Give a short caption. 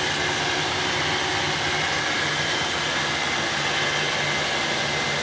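Steady machine noise: a low hum under an even rushing hiss, like a fan or motor running.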